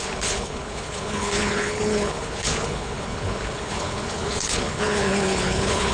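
Flying insects buzzing close by, the buzz swelling and wavering twice, about one and a half seconds in and again at about five seconds, with two small sharp clicks in between.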